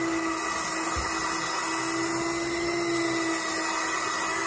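Electric fishing reel's motor whining steadily as it winds line in.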